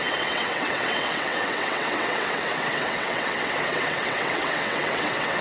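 Insects chirping in chorus: a steady high buzz with a fast, even pulsing of about five chirps a second over a constant hiss.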